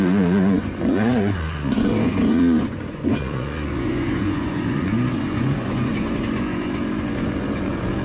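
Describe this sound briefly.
Yamaha YZ125X's two-stroke single-cylinder dirt bike engine, revving up and down again and again as it is ridden off-road.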